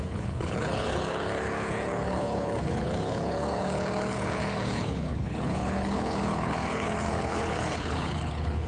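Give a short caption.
Mega mud buggy's engine revving hard as its tyres churn through deep mud, the pitch rising and falling again and again.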